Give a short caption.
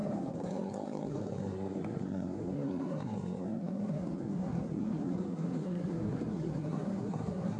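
Motorcycle engine running steadily while riding among a group of other motorcycles, mixed with wind rushing over the microphone.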